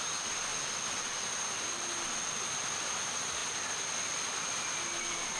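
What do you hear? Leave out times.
Rainforest ambience: a steady rush of running water under a constant high insect drone.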